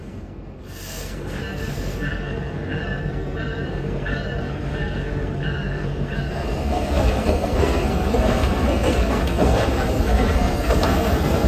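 Freight train hauled by Canadian Pacific diesel locomotives approaching and passing close by. Its engine and wheel rumble grows louder from about half a second in and swells again about six and a half seconds in as the locomotives draw level. A short high ringing tone repeats over and over through the first half.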